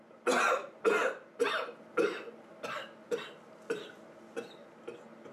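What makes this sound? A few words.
cough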